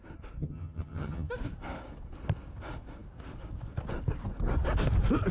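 Heavy panting of a footballer running hard, close to the microphone of the camera he wears. There is one sharp knock about two and a half seconds in, and a short laugh near the end.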